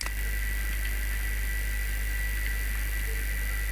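A single computer mouse click about a quarter second in, over a steady low electrical hum and a thin, steady high whine.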